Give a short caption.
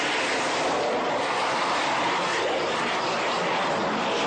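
A twin-engine Sukhoi fighter jet's engines running during a low pass, a steady, loud jet noise.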